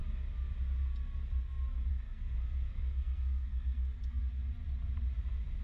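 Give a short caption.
Fendt 512 TurboShift tractor driving at steady road speed, heard from inside its cab: a continuous deep engine rumble.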